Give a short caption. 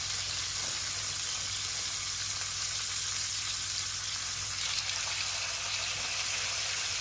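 Marinated chicken drumsticks sizzling in hot olive oil in a ridged grill pan: a steady frying hiss.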